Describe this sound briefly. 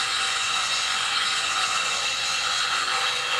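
Dremel 4000 rotary tool running at medium speed with a porting bit, grinding and cleaning up the ports of a Chinese 80cc two-stroke bicycle engine's cylinder: a steady high whine.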